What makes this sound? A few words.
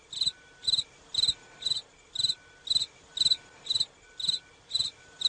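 train bell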